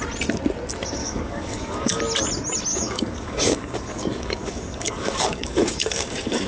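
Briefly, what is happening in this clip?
Close-up eating sounds: wet chewing, lip smacks and slurping of dumplings in chili-oil broth, in short separate smacks and clicks.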